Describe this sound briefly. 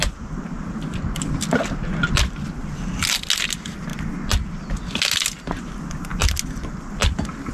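Irregular sharp knocks and clicks of objects being handled.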